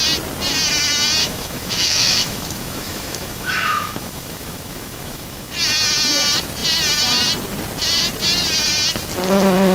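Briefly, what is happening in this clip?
Insects.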